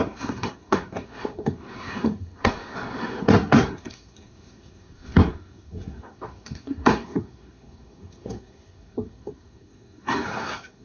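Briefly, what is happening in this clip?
Hard plastic compartment boxes of fuse beads being handled and set down on a table.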